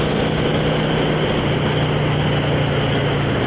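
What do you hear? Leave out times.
Honda cruiser motorcycle at highway speed: a steady engine drone under constant wind and road noise.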